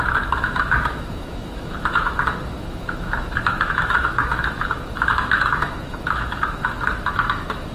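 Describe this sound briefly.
Typing on a computer keyboard.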